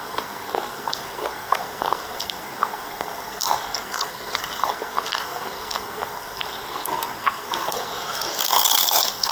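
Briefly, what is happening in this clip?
Crisp fried breadfruit chips being bitten and chewed close to the microphone: irregular dry crunches.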